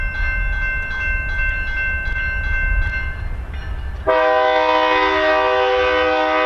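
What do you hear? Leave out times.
Air horn of an approaching BNSF diesel freight locomotive sounding its grade-crossing signal.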